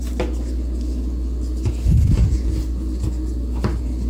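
Hands handling a small plastic action figure and its cloth trench coat: light rustling and small clicks, with a low bump just past halfway and a sharp click near the end, over a steady low hum.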